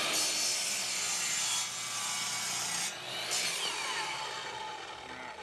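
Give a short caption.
Black & Decker miter saw running at full speed.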